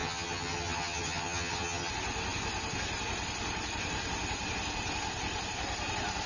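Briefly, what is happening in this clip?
Engine-driven sawmill band saw running steadily while a palm log is fed through the blade, the engine thrumming with an even low pulse.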